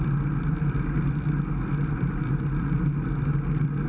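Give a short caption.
Steady rush of wind over a bicycle-mounted camera's microphone, with road and tyre noise, from a road bike riding at about 22 mph.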